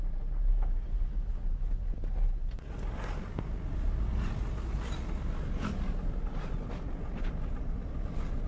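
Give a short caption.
Car driving slowly, heard from inside the cabin: a steady low rumble of engine and tyres, with scattered light clicks and knocks.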